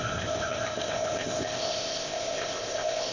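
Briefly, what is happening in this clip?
Underwater sound of a scuba diver's breathing through a regulator: bursts of exhaled bubbles rushing past.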